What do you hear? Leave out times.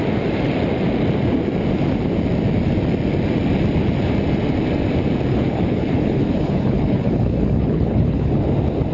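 Steady in-flight noise of an ultralight trike: wind rushing over a wing-mounted camera over the drone of its Rotax engine, loud and unbroken.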